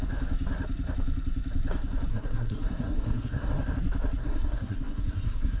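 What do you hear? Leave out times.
Motorcycle engine running steadily at low road speed on a dirt road, with scattered clicks and rattles over the rough surface.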